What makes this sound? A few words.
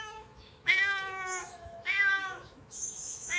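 kitten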